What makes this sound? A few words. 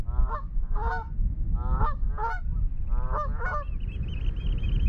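goose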